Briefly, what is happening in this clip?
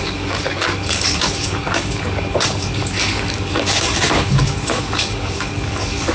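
Close-miked eating: a person biting, tearing and chewing meat off a braised lamb leg bone, with frequent irregular wet smacks and clicks of the mouth over a low steady hum.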